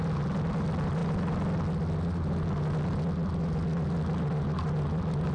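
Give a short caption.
KTM 390 Adventure's single-cylinder engine running steadily at an even trail-riding pace.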